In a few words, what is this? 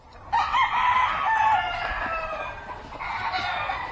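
rooster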